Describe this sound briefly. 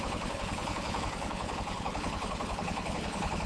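Single-cylinder 26 HP diesel engine running steadily just after an electric-starter start, with a fast, even knocking from its firing strokes, turning a belt-driven piston air compressor.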